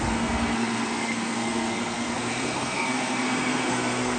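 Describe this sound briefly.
Shark upright vacuum cleaner running on carpet: a steady motor whine and hiss of suction.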